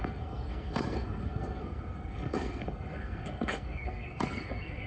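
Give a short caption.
Tennis rally.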